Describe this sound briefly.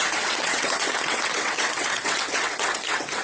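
Audience applause.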